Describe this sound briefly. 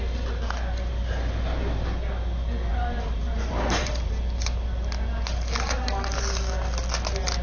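Pattern paper rustling and crinkling as taped paper pattern strips are handled and pulled up off a large sheet.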